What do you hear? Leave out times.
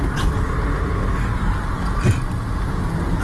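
Car engine running and tyre and road noise heard from inside the cabin as the car is driven.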